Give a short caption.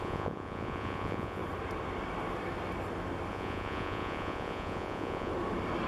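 Steady low diesel engine drone from a large container ship and the tugboat working alongside it as they pass close by, with a faint steady whine above it.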